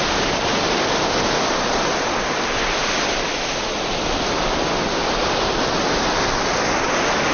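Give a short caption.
Rough surf breaking and washing up a sandy beach, a continuous roar of water that swells and eases wave by wave.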